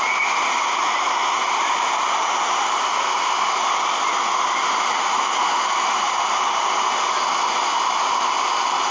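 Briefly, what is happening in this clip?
Hair dryer blowing steadily, warming clear vinyl film so it can be stretched over a curved goggle lens.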